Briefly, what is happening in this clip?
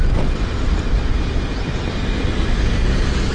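Road traffic heard from a moving bicycle: a steady low rumble.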